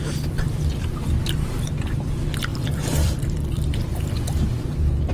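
People eating: chewing with scattered small clicks of chopsticks against disposable food containers, over a steady low hum.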